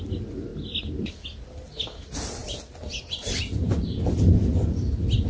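Small birds chirping, many short high chirps scattered throughout, over a low rumble that grows louder in the second half.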